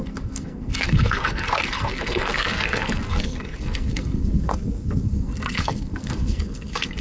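Wind rumbling on the microphone aboard a small fishing boat, with scattered knocks and clicks from gear being handled in the boat and a dull thump about a second in.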